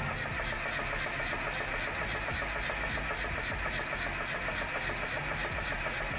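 Austin Mini's A-series four-cylinder engine being cranked over on the starter, turning steadily without catching. It won't fire because the little arm of the mechanical fuel pump has broken, so no fuel is being pumped.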